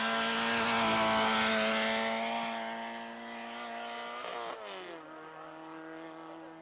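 Racing hatchback's engine held at high revs at a steady pitch. About four and a half seconds in, the note drops quickly to a lower steady pitch and fades as the car goes away up the hill.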